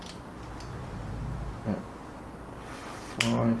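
A sharp single click from a handheld steel tape measure, followed by a couple of faint ticks, over a low steady hum.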